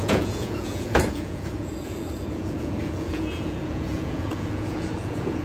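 Inside a moving Mercedes-Benz Citaro city bus: steady engine and road hum with a faint held tone. Two sharp knocks come about half a second and a second in, the second the louder.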